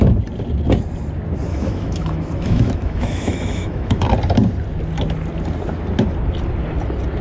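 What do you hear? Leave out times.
Water and wind noise around a kayak, with irregular knocks and bumps against the hull at uneven intervals.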